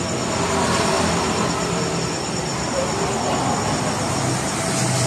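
Crickets trilling steadily in high, unbroken tones over a constant background hiss.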